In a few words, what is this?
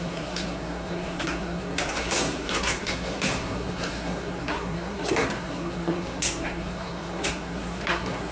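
eating and bottle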